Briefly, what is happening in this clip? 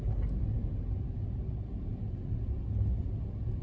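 Cabin ride noise of a Toyota HiAce minibus under way: a steady low rumble from its diesel engine and tyres on the road, with faint rattles and clicks.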